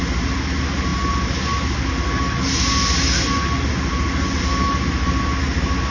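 Steady machinery hum of a machine shop, with a faint high tone pulsing on and off. A short hiss comes about two and a half seconds in.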